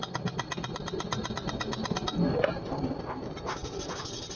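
A hand wire brush scrubbing a fresh stick-weld bead on steel box tubing, cleaning off slag and spatter, from nearly four seconds in. Before it come a rapid, even run of clicks and a few separate knocks.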